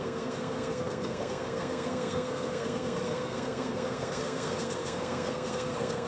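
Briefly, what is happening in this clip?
Self-propelled forage harvesters chopping maize, with tractors running alongside: a loud, constant machine drone holding a steady pitch.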